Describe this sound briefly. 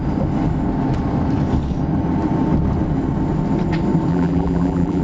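Interior of a Class 158 diesel multiple unit rolling slowly into a station: a steady rumble from the wheels and underfloor diesel, with a steady hum, a few sharp clicks as the wheels cross pointwork, and faint brief wheel squeals on the curved track.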